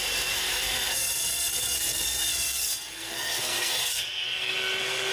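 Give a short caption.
Evolution dry-cut metal chop saw with a carbide-tipped blade, running and cutting steel: a scraping, rasping cut over the motor's steady whine.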